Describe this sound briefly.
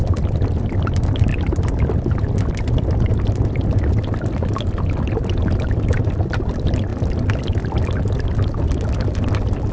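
Liquid bubbling steadily in a cauldron over a wood fire: a dense, even low gurgle with many small pops and crackles scattered through it.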